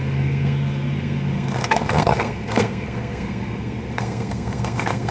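Handling noise from a cardboard candy box with a plastic window held in the hands: scattered crackles and scrapes, with one sharp click a little under three seconds in. A low steady hum stops about two seconds in.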